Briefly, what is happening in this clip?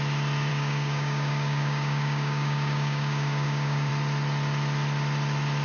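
Circular sawmill running steadily, its engine and big spinning blade giving a loud, even drone while the blade saws a board off a poplar log.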